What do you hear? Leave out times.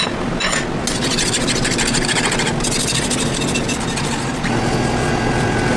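Cake-making work sounds: a knife and a metal cake ring scraping and clicking against sponge cake layers and a countertop.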